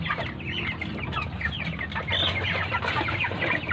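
A flock of 45-day-old broiler chickens calling all at once: many short, overlapping high cheeps, with a low steady hum underneath.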